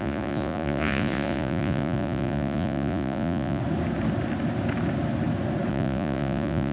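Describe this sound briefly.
Inside a NefAZ 5299 city bus under way: the engine runs steadily under the hiss and rumble of tyres on a wet road, with scattered clicks and rattles from the bodywork.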